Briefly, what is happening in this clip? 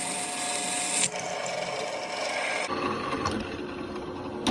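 Benchtop drill press running steadily, its twist bit boring through a wooden knife-handle scale.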